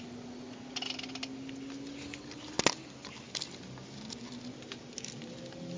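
Scattered small clicks and handling noises, with one sharp click about two and a half seconds in, over a faint hum that rises slightly in pitch and fades about halfway through.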